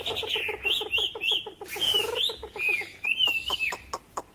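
Chinese hwamei singing: a fast run of rapidly repeated low notes laced with short rising-and-falling whistles, then sharp clicks near the end.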